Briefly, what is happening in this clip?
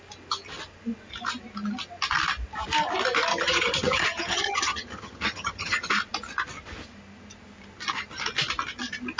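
Computer keyboard typing.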